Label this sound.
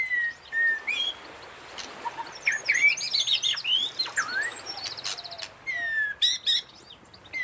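waterfall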